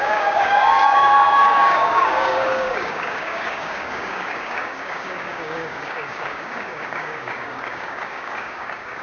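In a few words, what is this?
audience applause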